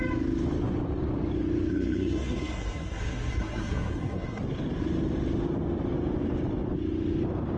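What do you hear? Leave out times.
A motor vehicle engine droning steadily in rough, heavy noise.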